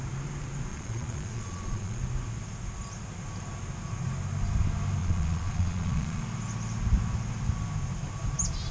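Chickadees giving a few soft high chirps, then near the end one sharp falling note followed by a quick run of about half a dozen buzzy notes. Under them runs a steady low rumble with a faint repeated beeping, and there is one brief thump a little past the middle.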